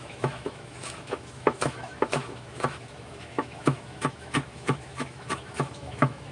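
Kitchen knife chopping spring onions on a cutting board: a run of sharp, uneven knocks, about three a second.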